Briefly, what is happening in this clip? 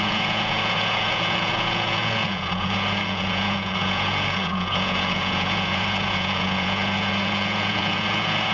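Champ racing kart engine heard close up from on board, held at a steady pitch and dipping briefly several times as the driver lifts off for the turns.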